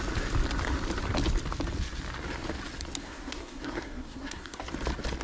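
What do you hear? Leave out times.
Mountain bike riding down a rocky singletrack covered in dry leaves: tyres rolling and crunching through the leaves, with frequent knocks and rattles as the wheels hit rocks and roots.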